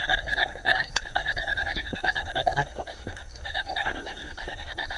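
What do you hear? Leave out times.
Spirit box sweeping through radio frequencies: a steady stream of rapidly chopped static and radio fragments.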